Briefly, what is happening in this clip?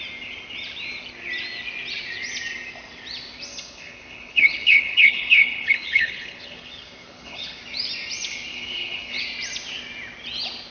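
Small birds chirping in short phrases of quick, high notes, separated by quieter gaps.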